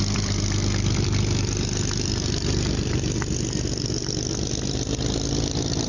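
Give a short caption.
Yakovlev Yak-3 fighter's piston engine running in a display flypast.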